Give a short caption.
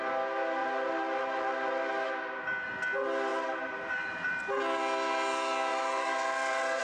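Union Pacific freight locomotive's multi-chime air horn sounding long, long, short, long.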